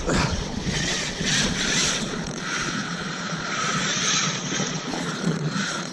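Spinning reel worked against a hooked, running fish, likely a little tunny, its drag letting out line in pulsing buzzes over steady wind and water noise.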